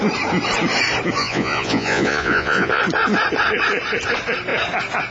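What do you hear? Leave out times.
TV news anchors laughing helplessly, breathy snickers and chuckles coming in quick runs of short bursts.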